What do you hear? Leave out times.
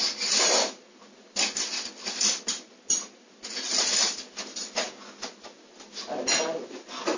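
Dishes and metal cutlery being handled off-camera: irregular clinks, knocks and scraping sounds.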